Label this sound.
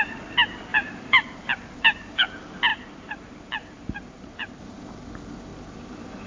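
waterbird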